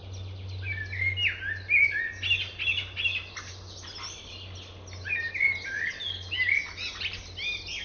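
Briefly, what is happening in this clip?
A songbird singing.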